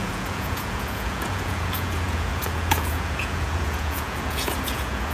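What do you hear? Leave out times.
Tennis balls being struck by rackets during a hard-court rally.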